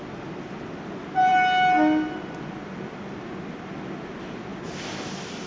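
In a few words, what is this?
train horn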